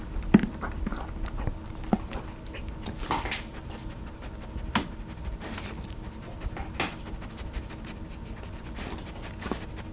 6125 Habitat dr. - Dogs eating bones
Dogs eating bones
CO, USA, 30 January 2013